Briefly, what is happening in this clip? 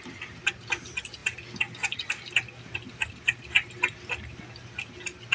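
A cat eating the last of a bowl of cereal and milk.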